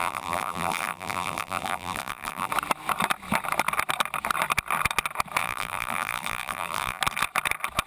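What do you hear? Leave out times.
Jet ski engine running under way, its pitch rising and falling with the throttle, under a dense rush of wind and water spray spattering against the craft-mounted camera.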